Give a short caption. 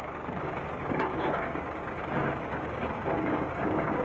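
Remote-control toy road roller driving over loose gravel chips: a steady rumbling crunch that swells louder several times as it rolls.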